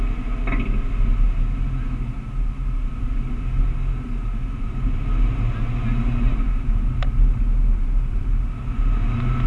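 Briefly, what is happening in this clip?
Car driving, heard from a hood-mounted camera.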